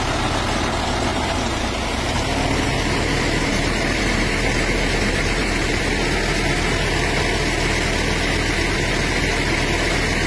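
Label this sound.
truck engine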